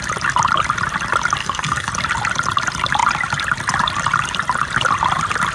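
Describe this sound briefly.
Shallow stream trickling over rocks: a steady run of small gurgles and splashes.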